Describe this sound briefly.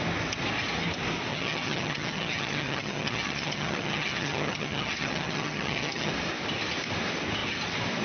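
Paper cup making machines running, a steady mechanical clatter with a fast, even ticking from their moving parts.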